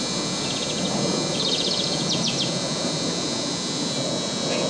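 Steady outdoor hiss under a constant high-pitched whine, broken about a second in by a small bird's quick trill of rapid chirps that ends in three sharper notes.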